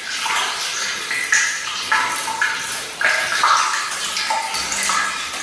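Hot-spring water running into a small in-room bathtub: a steady watery rush, dotted with gurgles and small plinks. It fades in quickly at the start.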